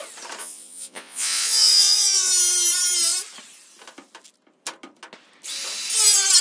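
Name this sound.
grinder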